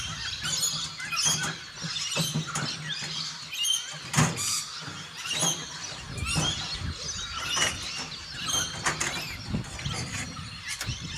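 Knocks and clicks of gear being handled at the front of a camper trailer, with birds chirping and calling throughout.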